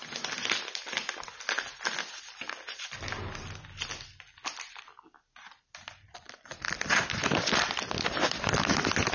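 Plastic poly mailer bag crinkling and rustling as a hand pulls it open around a book inside. It goes quieter for a moment about halfway through and is loudest near the end.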